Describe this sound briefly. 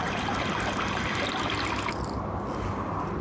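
Chasebaits Smuggler crawler-type topwater lure being retrieved across calm water, a faint steady gurgling and splashing that slowly fades.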